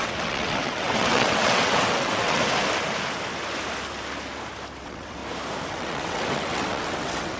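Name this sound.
boat wake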